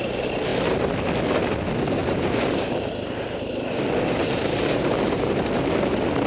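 Single-cylinder four-stroke dirt bike engine running while riding on dirt, with a steady rush of noise; the engine eases off briefly about three seconds in, then picks up again.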